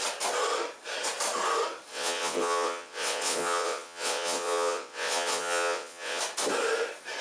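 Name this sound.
breathing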